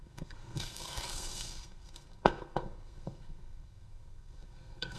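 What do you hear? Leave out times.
Rustling and scraping handling noises with a few sharp clicks, as a steel tape measure is held against a wall and light pencil marks are made along it.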